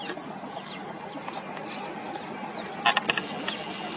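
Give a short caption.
Outdoor ambience of birds chirping over a steady low hum, with a puppy lapping water from a bowl.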